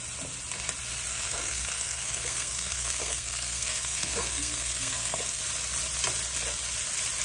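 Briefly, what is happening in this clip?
Shredded trumpet mushrooms and bell peppers sizzling as they fry in a pan, with a few light knocks of a utensil.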